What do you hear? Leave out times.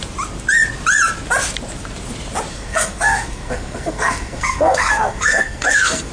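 Two-week-old Labrador retriever puppies squeaking and yelping in short high calls as they wrestle and mouth each other.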